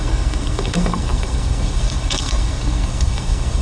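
Screwdriver backing off a Tikka T3 Hunter's action screws half a turn from under the stock: a few small clicks, one about a second in and a quick cluster near the middle, over a low steady hum.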